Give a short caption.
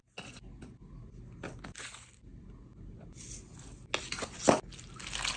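A run of kitchen sounds.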